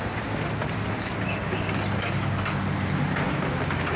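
Vehicle engine idling with a low, steady hum that firms up about half a second in, with scattered light clicks and knocks over it.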